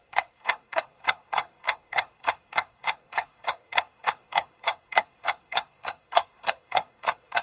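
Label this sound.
clock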